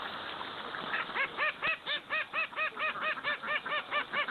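A domestic duck quacking in a fast, even run of about sixteen calls, some four or five a second, starting about a second in.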